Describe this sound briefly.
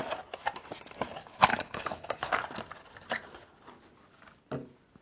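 Cardboard packaging being cut open and handled: a busy run of clicks, scrapes and rustles.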